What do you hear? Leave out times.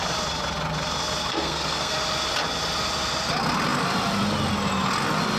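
New Holland 6610S tractor's diesel engine idling steadily.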